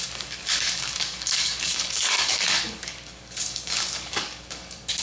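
Foil trading-card pack being torn open by hand and the stack of cards pulled out, with the wrapper crinkling and rustling in irregular bursts.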